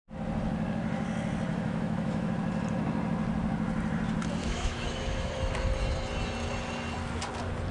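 An engine running steadily with a pulsing low hum that drops away about four and a half seconds in, over a continuous background rumble, with a few light knocks near the end.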